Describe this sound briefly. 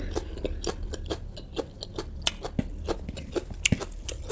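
A person biting and chewing: crunching into a raw king chilli and chewing mouthfuls of rice and mutton, with many sharp mouth clicks throughout.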